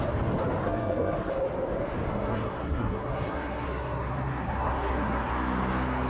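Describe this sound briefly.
Jet engine noise of an Embraer E190 airliner's twin turbofans on its landing approach, a steady loud roar.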